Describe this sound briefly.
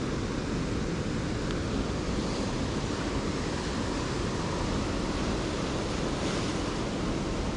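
Big ocean surf from a 6–8 ft swell breaking and washing over a boulder shoreline, a steady continuous roar of whitewater.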